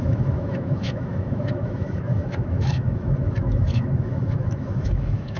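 Inside the cabin of a moving car: the steady low rumble of engine and tyres on the road, with a few scattered light ticks.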